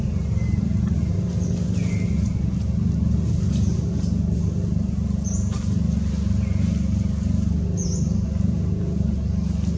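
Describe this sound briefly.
A steady low drone, like a motor running nearby.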